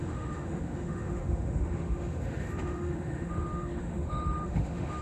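Backup alarm on heavy construction machinery beeping steadily, with short single-pitch beeps about five every four seconds, over the low rumble of the machines' engines.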